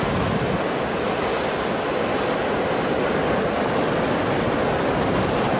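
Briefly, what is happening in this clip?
Ocean surf.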